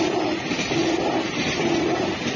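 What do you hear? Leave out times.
Freight train rolling through a level crossing, a steady rumble and hiss of passing wagons.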